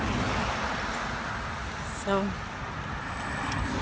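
Steady outdoor background noise: a low rumble and hiss, a little louder in the first couple of seconds, with a single spoken word about halfway through.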